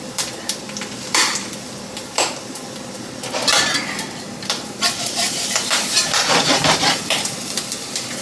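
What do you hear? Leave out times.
A metal spatula scraping and clinking against a cast iron skillet as an egg is flipped, with the heavy pan knocking against a glass-top electric stove. It comes as scattered sharp clicks and knocks.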